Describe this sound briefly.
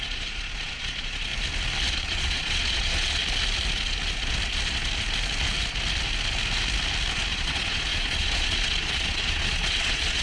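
Motorcycle engine running at a steady cruise, mixed with strong wind noise on the microphone.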